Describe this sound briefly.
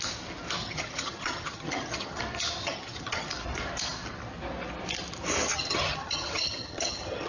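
Close-miked chewing and lip-smacking of a mouthful of rice and braised pork belly, with chopsticks clicking against a ceramic bowl, in many short irregular clicks.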